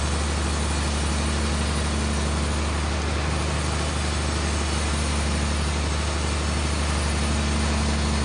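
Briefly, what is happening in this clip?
Large sawmill log bandsaw running as it cuts through a trembesi (rain tree) log: a loud, steady machine drone with a deep hum.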